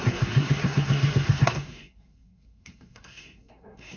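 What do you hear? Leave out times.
Singer 201K electric sewing machine, freshly serviced, running in several bursts as it stitches through leather: a fast, even stitch ticking over the motor's hum. Between runs there are quiet pauses with small clicks of handling.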